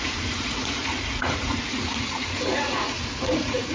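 Food sizzling in a frying pan while it is stirred with a utensil, with a sharp clink of the utensil on the pan about one and a half seconds in and a softer one near three and a half seconds.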